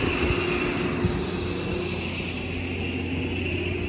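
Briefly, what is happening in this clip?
A heavy vehicle's engine idling steadily: a continuous low drone with a constant hum above it.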